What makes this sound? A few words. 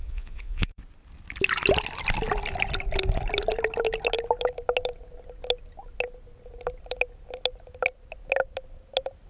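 water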